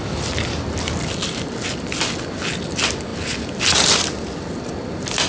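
Salmon skin being pulled and rocked against a knife blade held flat on a wooden cutting board: soft scraping and tearing as the skin parts from the flesh, with a louder rasp about three and a half seconds in. Near the end come two sharp clicks and a knock on the board.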